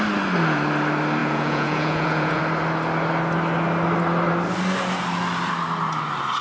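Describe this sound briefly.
Peugeot 306's engine held at high revs, the note dropping and climbing again several times as the driver lifts off and changes gear between the corners, with some tyre squeal.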